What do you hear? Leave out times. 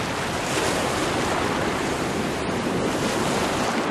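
Sea waves rushing and wind buffeting the microphone aboard a sailboat under way in choppy water.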